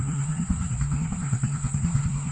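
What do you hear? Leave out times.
Small engine running steadily at constant speed with a rapid even pulse, the kind of gasoline engine that drives an irrigation water pump for the field.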